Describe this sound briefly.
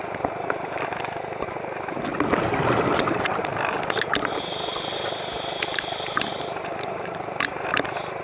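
Underwater sound of a scuba diver breathing through a regulator.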